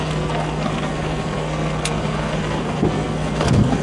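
Vehicle cabin noise picked up by a dash cam: a steady rumble with a constant low hum, a few light clicks and knocks, and a louder bump near the end.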